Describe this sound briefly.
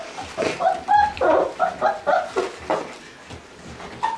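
Giant Schnauzer puppies yipping and whining in play.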